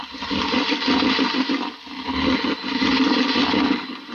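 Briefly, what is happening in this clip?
Electric hand mixer running faintly, its beaters whipping butter and vegetable shortening in a stainless steel bowl.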